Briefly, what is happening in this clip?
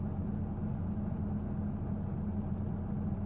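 The diesel engine of a 2005 Isuzu Erga PJ-LV234N1 city bus idling at a steady, unchanging pitch, heard from inside the passenger cabin.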